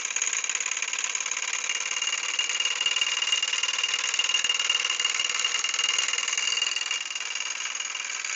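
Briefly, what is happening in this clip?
Mamod Minor 1 toy steam engine running fast, a steady high buzzing rattle from the little engine as it vibrates on its base.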